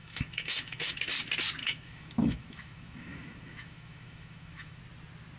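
Steel hair-cutting shears being handled: a quick run of light scrapes and rubs, then a single dull knock.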